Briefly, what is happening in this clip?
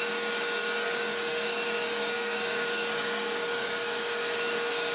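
Router on a LowRider CNC v3 spinning at its lowest dial speed, its single-flute upcut bit cutting MDF at 12.5 mm depth as the gantry feeds along: a steady motor whine with a constant hum of cutting noise.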